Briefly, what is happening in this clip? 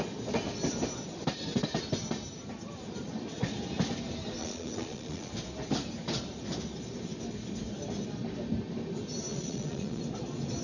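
Express train coach running at speed, rattling with sharp clacks over the rail joints.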